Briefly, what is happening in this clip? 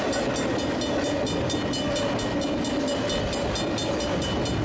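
Intermodal freight train carrying truck trailers on flatcars rolling past at close range: a steady din of steel wheels on rail, with the grade crossing's mechanical bells ringing in an even rhythm.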